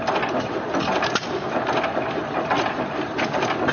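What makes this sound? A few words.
stationary engine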